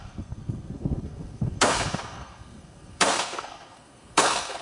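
Three shots from a Polish P-64 pistol firing 9x18mm Makarov, about 1.2 seconds apart, starting about one and a half seconds in. Each is a sharp crack with a short fading tail. The tail of an earlier shot dies away at the start, and wind buffets the microphone throughout.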